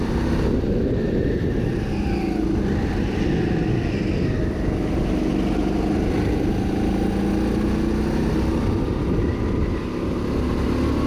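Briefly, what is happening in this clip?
A rental go-kart's engine, heard from on board, revving up as it accelerates and dropping in pitch as it slows, over and over through the corners of the lap.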